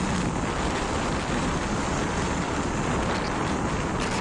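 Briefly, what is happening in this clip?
Steady wind rushing over the microphone on a moving motorcycle.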